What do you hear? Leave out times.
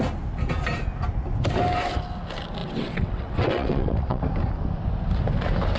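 Construction debris being shifted by hand in a dumpster: irregular scrapes, knocks and clatters of board, sheet-metal studs and wire.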